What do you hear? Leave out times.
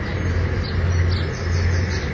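A motorboat engine runs with a low, pulsing hum under birds chirping.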